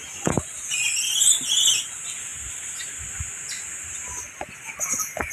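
Woodland ambience with a steady high insect buzz. A sharp snap or knock comes about half a second in, followed by a brief high, warbling chirp of a small animal, with scattered light rustles and clicks in the dry leaf litter.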